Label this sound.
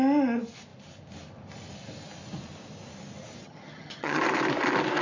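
blender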